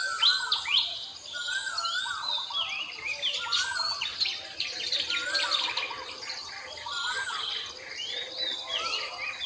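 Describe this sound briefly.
Several birds chirping and singing together: many quick high chirps and sweeps, over a lower short rising phrase that one bird repeats over and over.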